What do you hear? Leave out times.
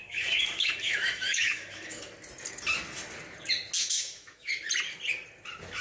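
Budgerigars chirping and chattering in several bursts, with wing flapping.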